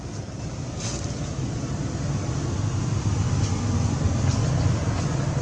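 A motor engine running steadily with a low rumble, growing gradually louder, with a few faint clicks.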